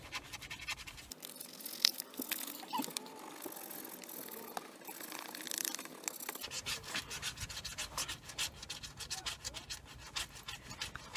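Scratch-off lottery ticket being scratched: a long run of quick, rapid scraping strokes across the coated card, with a sharper click about one and a half seconds in.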